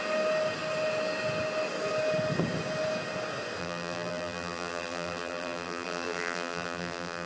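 PKP Intercity ED161 (Pesa Dart) electric multiple unit moving away over a steady haze of rolling noise. Its steady whine fades out about halfway through.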